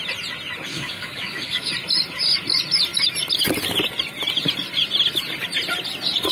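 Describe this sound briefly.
A brood of ten-day-old chicks peeping without pause in many short, falling chirps.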